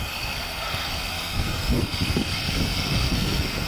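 FlyWing FW450 V3 electric RC helicopter running its main rotor at about 80% head speed while still on the ground: a steady high motor whine over the whoosh of the blades, with a gusty low rumble on the microphone.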